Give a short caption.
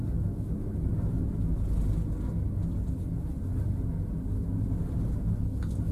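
Steady low rumble of a two-seat fixed-grip Trojer gondola cabin riding along the line, heard from inside the cabin.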